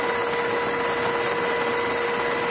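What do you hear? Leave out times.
Steady aircraft cabin noise, most likely a helicopter: a constant engine drone with a steady whine and no rhythm.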